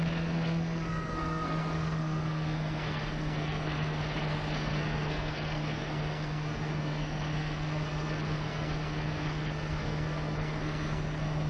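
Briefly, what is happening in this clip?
Kawasaki Ultra 300X jet ski's supercharged four-cylinder engine running steadily under way, with the rush of wind and water spray over the handlebar-mounted microphone.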